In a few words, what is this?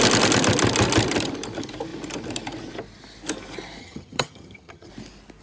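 sewing machine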